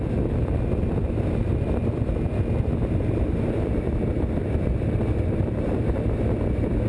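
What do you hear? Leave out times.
Snowmobile engine running at speed under a dense rush of wind and track noise.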